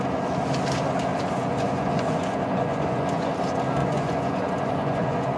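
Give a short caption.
Diesel express train of the KiHa 183 series running, heard from inside the car: a steady engine drone with the wheels clicking over the rails.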